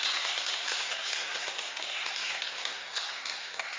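A small congregation clapping by hand, the applause thinning out near the end.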